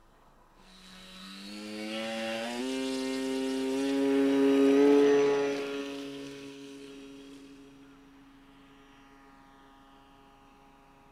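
Multiplex Mentor RC plane's electric motor and propeller throttling up for take-off, a whine that rises in pitch over a couple of seconds from about half a second in. It grows loudest as the plane passes close about five seconds in, then fades as it climbs away.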